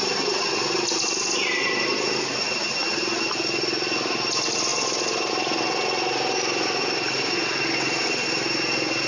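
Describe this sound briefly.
Steady high-pitched insect drone.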